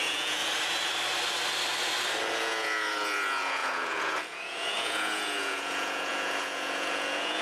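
Portable table saw with a stacked dado blade whining up to speed, then bogging down as it cuts a wide groove into a wooden table leg, its pitch sagging under the heavy bite. The load eases briefly about four seconds in, then the cut goes on.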